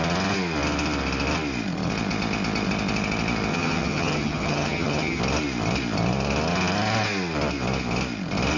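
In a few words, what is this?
chainsaw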